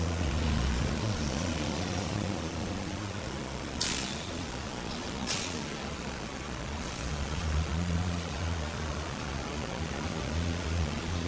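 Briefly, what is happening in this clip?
City street traffic: vehicle engines running steadily with road rumble.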